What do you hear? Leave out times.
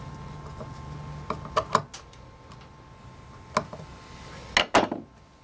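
Screwdriver driving small screws into the metal hub of an old Foredom Series H flex-shaft motor.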